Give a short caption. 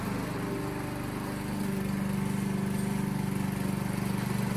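Yardworks self-propelled gas lawn mower engine running steadily while cutting grass.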